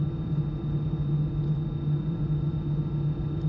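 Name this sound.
airplane cabin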